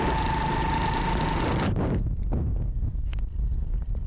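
Motorcycle on the move, with wind blasting the microphone over the engine and a steady whine. About two seconds in the sound changes abruptly to a low wind rumble with scattered ticks.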